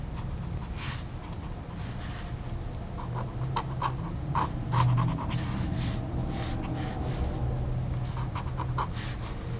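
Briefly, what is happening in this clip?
Pen nib scratching across hot-press paper in short strokes, some in quick clusters of ticks, over a steady low hum.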